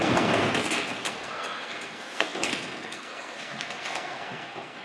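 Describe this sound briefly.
Ice hockey game in an indoor rink: indistinct voices of spectators talking and calling out, with sharp thuds and slams of the puck and players hitting the boards several times.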